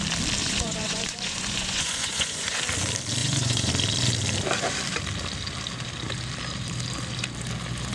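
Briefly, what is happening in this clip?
Fish steaks sizzling as they fry in oil in a steel wok, with a metal spatula clicking and scraping against the pan now and then.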